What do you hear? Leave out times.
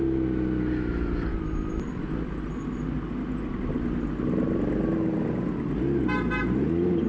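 Kawasaki Ninja ZX-10R inline-four engine running at low road speed, its pitch rising and falling several times as the throttle opens and closes.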